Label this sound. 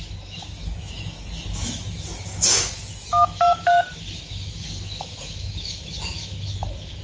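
phone keypad tone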